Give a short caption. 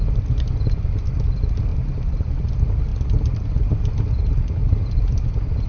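Hearth fire crackling with scattered sharp pops, over crickets chirping in a steady high-pitched rhythm and a constant low rumble.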